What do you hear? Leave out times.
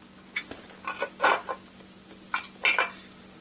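Scattered light clicks, clinks and taps of hard bicycle parts being handled and fitted.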